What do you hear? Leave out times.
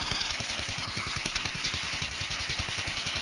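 Predator 420cc single-cylinder four-stroke go-kart engine, fitted with an open header pipe and a cone air filter, idling with a steady, even pulsing beat.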